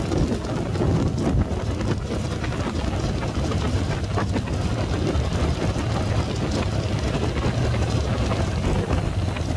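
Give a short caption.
Yamaha MT-09's three-cylinder engine heard from the rider's helmet with heavy wind noise at cruising speed.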